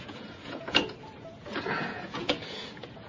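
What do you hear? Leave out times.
Long-handled pliers and plastic parts being worked in an engine bay.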